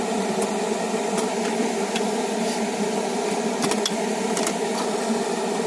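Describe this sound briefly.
Steady stovetop cooking noise, the pan of clams simmering in olive oil over a gas burner, with scattered sharp pops and clicks, sped up fourfold.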